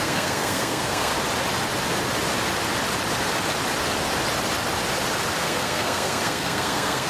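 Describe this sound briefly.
Fast-flowing river water rushing steadily, an even unbroken noise.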